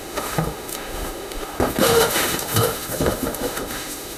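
Tableware clatter on a kitchen counter: one sharp knock about one and a half seconds in, then a few lighter knocks and taps.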